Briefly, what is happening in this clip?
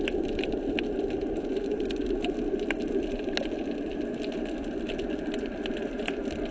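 Underwater sound picked up by a GoPro HERO3+ in its waterproof housing: a muffled water hush with many scattered sharp clicks.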